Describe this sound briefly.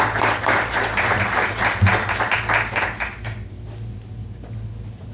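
Audience applause.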